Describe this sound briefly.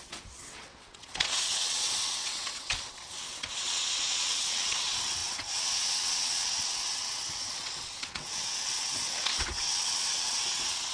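Electric steam mop hissing as it puts out steam.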